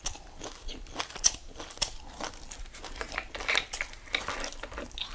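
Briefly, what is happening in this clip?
Close-up mouth sounds of biting and chewing a crusty round filled bread: repeated crunching and crackling of the crust with wet chewing between bites.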